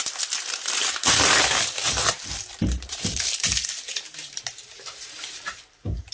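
Plastic bubble mailer crinkling and rustling as it is handled, loudest about one and a half seconds in, with several dull knocks in the middle and one more near the end.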